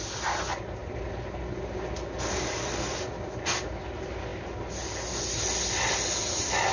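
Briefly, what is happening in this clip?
Airbrush spraying paint in light coats: a hiss of air and paint that stops briefly again and again as the trigger is let off between passes.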